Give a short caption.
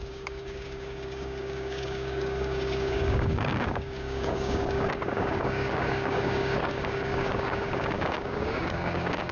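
Rebuilt Mercury 135 hp two-stroke V6 outboard running steadily under way, during its break-in, with wind buffeting the microphone and water rushing past the hull.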